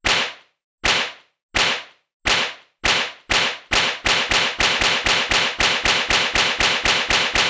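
A sharp slap-like knock, one for each model that appears, repeated over and over and each dying away quickly. It comes under two a second at first and speeds up to about four a second from around halfway through.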